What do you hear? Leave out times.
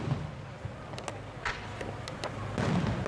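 Aerial fireworks shells from a Maltese display bursting in the sky.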